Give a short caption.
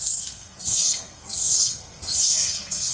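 Macaque, likely a young one, screaming.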